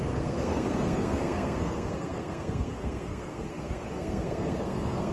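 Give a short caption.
Ocean surf breaking and washing up a sandy beach.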